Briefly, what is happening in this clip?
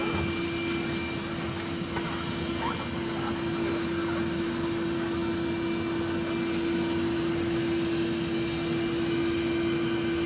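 Window-cleaning robot's suction fan running with a steady whine over a whooshing hum while the robot holds itself to the glass.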